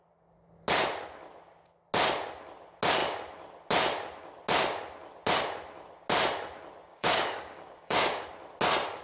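Springfield Hellcat 9mm pistol firing steel-case ammunition in slow rapid fire: eleven shots at a steady pace of about one a second, each sharp report trailing off in an echo among the trees.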